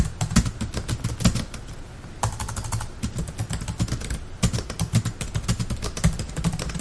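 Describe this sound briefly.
Typing on a laptop keyboard.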